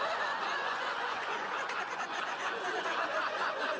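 Sitcom studio audience laughing, many people laughing together at a steady level.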